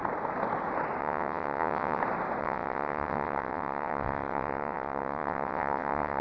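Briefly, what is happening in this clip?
Audience applause from many hands, starting at once, holding steady.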